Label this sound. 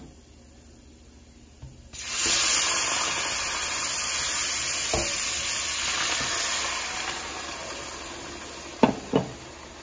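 sizzling pot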